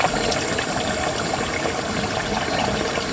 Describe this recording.
First experience. Zoon H2n MX+XY (2015/8/31 001), CHEN, SHENG-WEN, 陳聖文